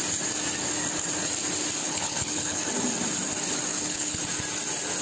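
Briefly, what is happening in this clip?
Wire-fed welding arc from an automatic welding carriage laying a fillet weld along a steel box girder: a steady crackling sizzle with a steady low hum underneath.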